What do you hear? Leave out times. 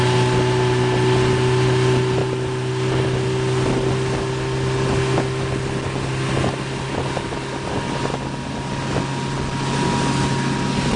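Motorboat engine running steadily at speed, over the rush of its churning wake, with wind buffeting the microphone.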